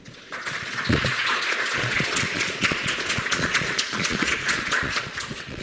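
Students applauding, a dense patter of many hands clapping that builds about half a second in and dies away near the end.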